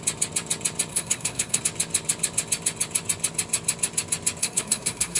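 The small electric motor and drive of a scale model Nautilus running, ticking steadily about five or six times a second over a faint steady hum.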